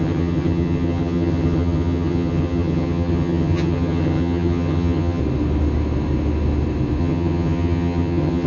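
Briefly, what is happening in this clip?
Cabin noise of an Airbus A321 airliner climbing out after takeoff: its jet engines and the airflow make a deep, even rumble with a faint steady whine on top.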